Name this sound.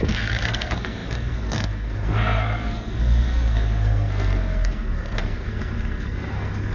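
motorcycle engine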